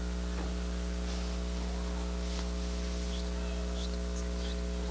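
Steady low electrical mains hum, with a few faint knocks and rustles as someone sits down in a chair.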